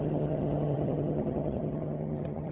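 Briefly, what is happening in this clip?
A motor running steadily, heard muffled.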